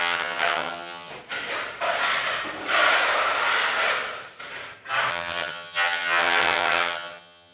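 Hand trowels scraping across a wall as burnt-cement effect paste is spread and smoothed, in a series of irregular strokes each about a second long with short pauses between.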